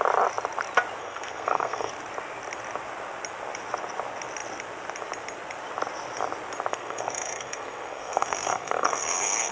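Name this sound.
frog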